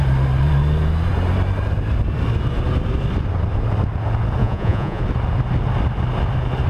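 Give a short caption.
Motorcycle engine running under way, heard from the bike itself, with wind rushing over the microphone. The engine note falls and climbs again a couple of times as the rider eases off and accelerates through the bends.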